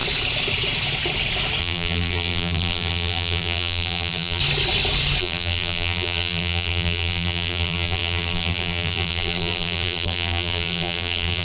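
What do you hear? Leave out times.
Steady, loud rush of running water, with a faint low hum coming and going underneath.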